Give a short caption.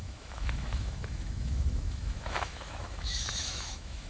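Gusting wind buffeting the microphone, an uneven low rumble that swells and eases.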